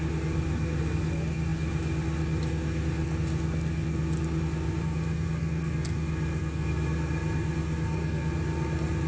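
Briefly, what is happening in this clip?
A steady low machine drone, an engine or motor running without change.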